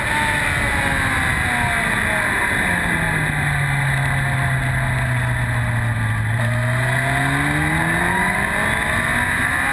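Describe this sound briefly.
2004 Yamaha R1's inline-four engine pulling hard on a race track, heard from a camera on the bike. Its pitch swings down and back up several times as it slows into bends and accelerates out of them, over constant wind rush.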